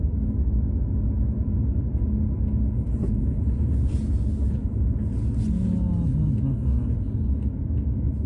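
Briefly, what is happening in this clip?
Car engine and tyre rumble heard from inside the cabin while driving in city traffic, a steady low drone.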